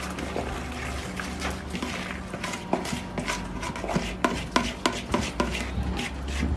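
Shredded cabbage being scraped by hand off a plastic plate into a pot of boiling broth: quiet, irregular light taps and scrapes over a low steady hum.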